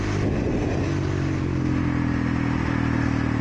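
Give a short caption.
Single-cylinder four-stroke supermoto motorcycle engine heard from onboard.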